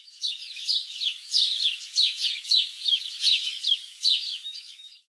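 Birds chirping: a run of short, high, falling chirps, about two a second, that cuts off suddenly near the end.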